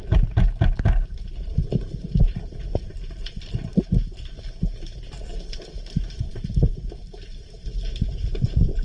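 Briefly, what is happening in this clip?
Underwater sound heard through a camera housing.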